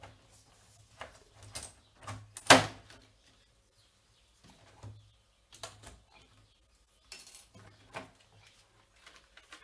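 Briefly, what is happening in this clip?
Sharp plastic snaps and clicks as a plastic pry tool pops the latches of a Razer BlackWidow Ultimate keyboard's bottom case, irregularly spaced, the loudest over the first two-thirds, with lighter taps and handling noise between and after.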